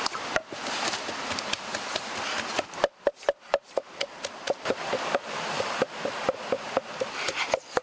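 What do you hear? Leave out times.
Wooden pestle pounding chilies in a wooden mortar.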